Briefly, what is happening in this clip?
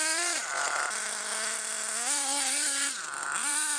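Nitro Star F4.6 glow engine of a 1/8-scale HPI Trophy truggy revving up and down over and over.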